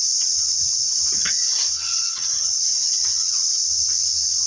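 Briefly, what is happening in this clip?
Steady high-pitched trilling of insects, a cricket-like chorus that holds even throughout.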